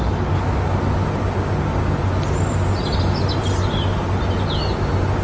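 Black-eyed pea fritters sizzling steadily as they deep-fry in hot oil, over a steady low hum. A bird chirps a few times about two and a half to four and a half seconds in.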